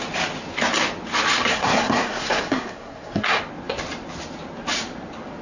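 Thin plastic plant pots being pulled apart and handled, giving a series of sharp plastic clicks and crackles, the loudest about one and a half seconds in and again about three seconds in.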